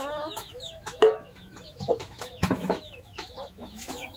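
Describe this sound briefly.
Chickens clucking.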